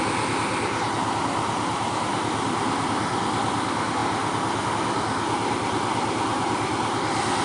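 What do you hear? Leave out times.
Air-blast mist sprayer running: its large axial fan blows a loud, steady rush of air while the nozzles spray mist.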